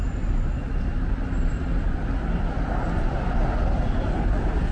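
City street ambience of passing road traffic: a steady rumble of vehicles with no single event standing out.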